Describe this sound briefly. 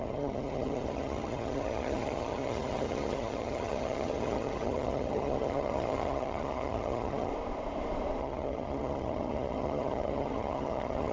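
1986 Mercedes-Benz 560 SL on the move.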